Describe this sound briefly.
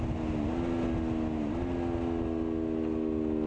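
Sport motorcycle engine under hard riding on a racetrack. The pitch climbs and falls repeatedly as the rider accelerates, brakes and changes gear, with several sudden pitch drops.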